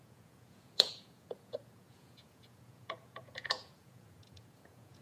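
Metal valve cover being fitted onto a Predator 420 engine's cylinder head: one sharp click about a second in, then a few light clicks and taps, bunched together past the three-second mark.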